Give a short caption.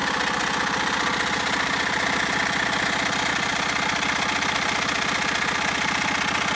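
Lister ST-1 single-cylinder diesel engine running steadily with a knocking beat, driving a 4 kW Brush generator.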